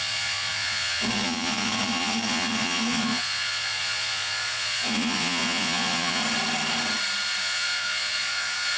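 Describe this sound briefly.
Milling machine spindle turning an end mill that side-cuts a rusty steel block held in a vise.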